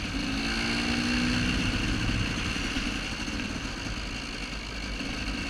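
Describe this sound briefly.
Yamaha YZ250WR two-stroke single-cylinder dirt bike engine under way, its revs climbing and dropping back several times as it pulls through the gears.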